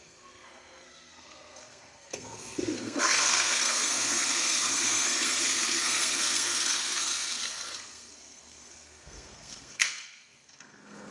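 American Standard Madera flushometer toilet flushing: a click as the valve opens about two seconds in, then a loud rush of water for about five seconds that tapers off. A sharp metal click about nine and a half seconds in as the stall door latch is worked.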